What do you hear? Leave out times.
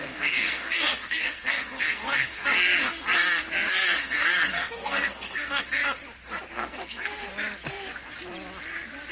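A flock of ducks quacking.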